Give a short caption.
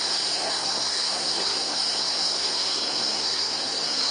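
Steady outdoor insect chorus, a high shrill drone.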